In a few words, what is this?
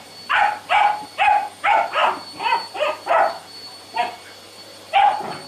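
dog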